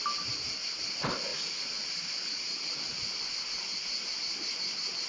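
Steady high-pitched outdoor hiss, with two short sharp clicks: one about a second in, the other near the end.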